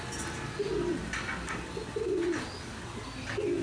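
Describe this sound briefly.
Dove cooing.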